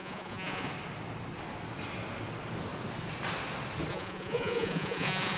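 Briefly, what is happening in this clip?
Ice hockey play in a rink: skates scraping the ice.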